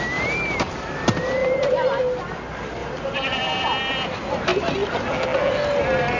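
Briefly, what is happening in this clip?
Sheep and goats bleating in a livestock camp, several separate wavering calls one after another, with scattered light knocks and clatter.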